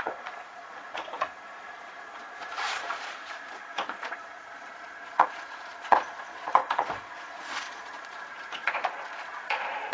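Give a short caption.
Scattered knocks and bumps of a solid-state HF linear amplifier and its case being handled and set down on a wooden desk.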